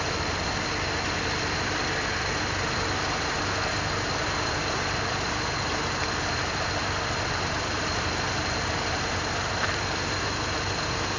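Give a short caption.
Steady rushing background noise with a faint, high, steady whine, without distinct events.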